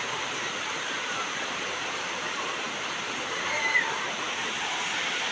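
Waterfall rushing steadily as water pours over terraced rock, with faint people's voices through it, one voice briefly louder about three and a half seconds in.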